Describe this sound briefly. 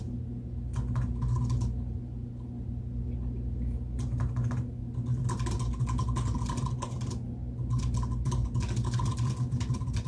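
Typing on a computer keyboard, quick runs of key clicks broken by short pauses, over a steady low hum.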